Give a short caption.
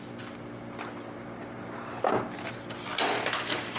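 A cardboard trading-card box being handled and opened.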